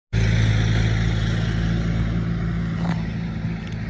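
Jet airliner engines at the airport across the water: a steady low rumble with a deep hum, cutting in abruptly just after the start.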